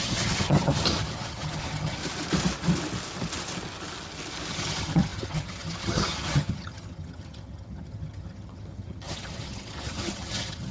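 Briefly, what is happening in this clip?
Thin plastic bag crinkling and rustling as it is handled.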